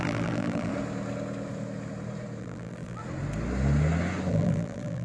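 Old Mitsubishi truck's engine running as it pulls away along a muddy track, fading, then revving up and back down about three seconds in.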